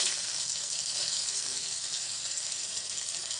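Chopped onions sizzling in hot oil in a steel kadhai, a steady hiss, with one sharp click about a third of half a second in.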